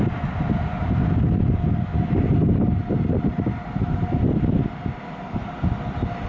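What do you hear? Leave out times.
Wind buffeting the microphone over the low running noise of a distant train approaching the station.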